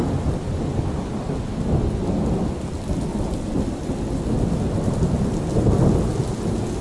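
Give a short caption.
Thunderstorm: rolling thunder rumbling over steady rain.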